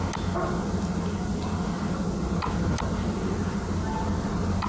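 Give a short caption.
Computer mouse clicking.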